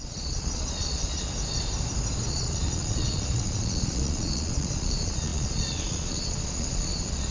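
Insects chirping steadily in a forest ambience: a high, continuous trill with a pulsing chirp about three times every two seconds, over a low background rumble.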